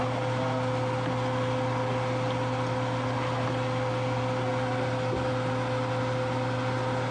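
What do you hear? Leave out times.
Steady hum of a running kitchen appliance: a low drone with a constant higher tone over it, unchanging throughout.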